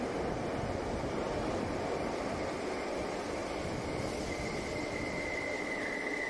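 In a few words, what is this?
train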